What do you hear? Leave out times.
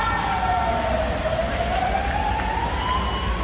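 An emergency-vehicle siren wailing slowly.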